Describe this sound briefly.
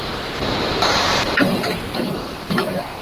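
A few faint, sharp clicks of a computer mouse at irregular intervals.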